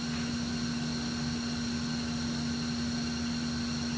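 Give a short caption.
Automated Locatelli wood lathe running steadily while turning an ash baseball bat: an even machine hum with a constant high whine.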